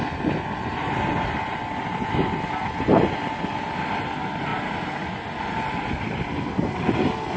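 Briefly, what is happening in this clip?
Kobelco SK210LC-10 long-reach excavator working: its engine and hydraulics run steadily with a constant whine, over irregular clanks and knocks from the boom, arm and bucket as it swings.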